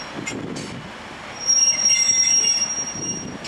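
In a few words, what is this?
diesel train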